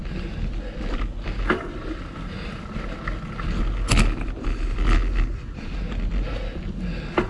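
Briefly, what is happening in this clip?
Mountain bike rolling fast along a dirt singletrack: tyre noise and bike rattle with a scattering of sharp clacks and knocks over bumps, under a steady wind rush on the microphone.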